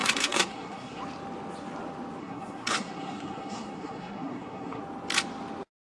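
Camera shutters clicking over steady room noise: a quick run of about four clicks just after the start, then single clicks about two and a half seconds in and near the end.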